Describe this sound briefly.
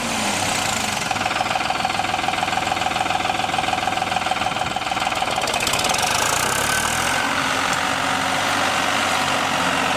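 New Holland TN75S tractor's diesel engine running just after starting.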